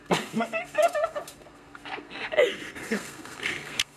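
Children's voices giggling and talking indistinctly, over a faint steady hum, with one sharp click about four seconds in.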